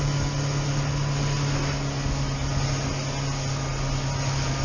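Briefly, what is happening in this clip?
Fishing boat's engine running steadily under way, heard from inside the enclosed cabin as a constant low drone over a rush of water and wind noise.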